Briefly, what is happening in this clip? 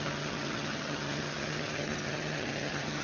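Box fan running close by, a steady hum with a constant rush of air.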